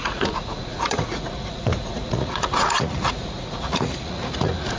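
Irregular sharp clicks and light knocks, roughly one a second, of hand tools and hardware being handled and set in a toolbox drawer.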